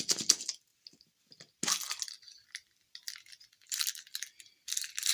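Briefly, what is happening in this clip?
A printed plastic wrapper crinkled and torn off a ball-shaped capsule lollipop by hand, in repeated bursts of rustling. Later the hard plastic capsule is pried open with several sharp clicks.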